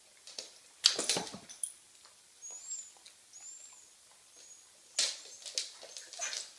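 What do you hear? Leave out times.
Two dogs playing: irregular short scuffling and breathy bursts, in clusters, with a few faint high whimpers.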